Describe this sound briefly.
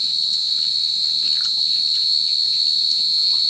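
Steady high-pitched insect chorus, one continuous unbroken drone, with a few faint clicks.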